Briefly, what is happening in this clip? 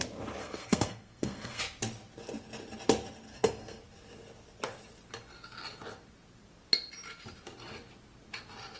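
Metal measuring cup scooping flour from a stainless steel canister: irregular scrapes and clinks of metal against the canister rim as the cup is filled and levelled off, a few with a brief ring.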